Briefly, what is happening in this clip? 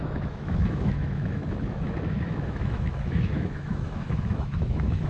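Wind buffeting an action camera's microphone over the steady rumble of a mountain bike rolling fast on dirt singletrack, with a few sharp clicks and rattles from the bike.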